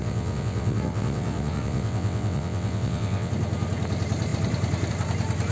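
Tour boat's engine running at low speed, a steady, even low chugging.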